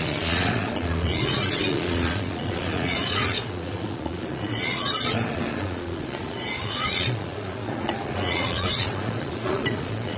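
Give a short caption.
A Pirge butcher knife's blade drawn along a Maestro Masat Mercury Steel Balkan sharpening steel.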